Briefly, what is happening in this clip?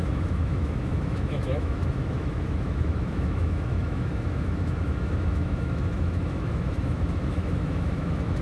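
Steady low rumble of a car's engine and tyres at motorway speed, heard from inside the cabin.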